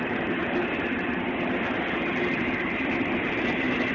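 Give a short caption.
A long freight train's cars (double-stack container cars, tank cars and autoracks) rolling past at close range: the steady, loud running noise of steel wheels on rail.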